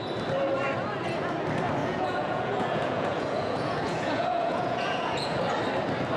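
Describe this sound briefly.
Basketballs bouncing on a hardwood gym floor, over voices talking throughout and echoing in the large hall.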